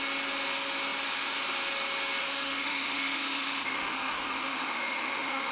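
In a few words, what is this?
robot vacuum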